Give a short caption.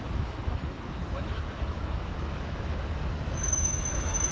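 Open-top double-decker bus driving through city traffic, heard from its upper deck: a steady low rumble of engine and road noise.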